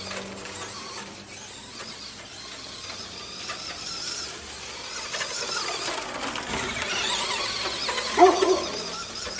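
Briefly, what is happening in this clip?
Traxxas Slash two-wheel-drive RC truck's electric motor whining as it drives laps.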